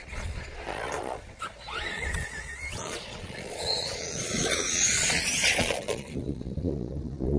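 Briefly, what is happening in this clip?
Electric motor of a radio-controlled monster truck whining as it is driven off across grass.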